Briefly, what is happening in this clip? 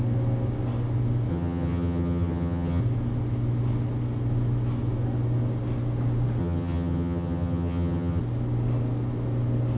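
Steady low hum with a few steady higher tones over a faint hiss.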